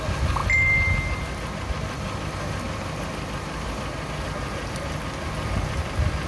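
Center-pivot irrigation machine running, its drop sprinklers hissing as they spray water, over a steady low rumble. About half a second in, a short high tone sounds.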